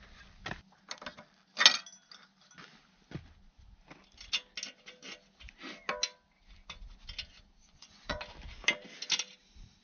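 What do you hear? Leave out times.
Small metal parts clinking and tapping as they are handled, likely hydraulic fittings: irregular light metallic clicks, some ringing briefly.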